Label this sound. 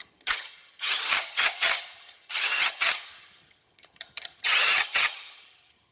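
power ratchet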